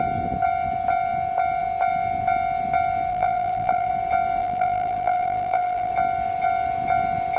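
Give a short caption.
A railway warning signal sounding continuously as a train approaches: one steady high tone with a regular pulsing beat, over a low rumbling noise.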